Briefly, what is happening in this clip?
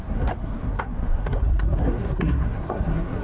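Lexus LX470 driving slowly over rough off-road ground, heard from inside: a steady low rumble of engine and tyres with several sharp knocks and rattles.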